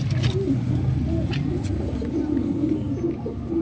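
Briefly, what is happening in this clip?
Domestic pigeons cooing steadily in a loft, a low, rolling murmur.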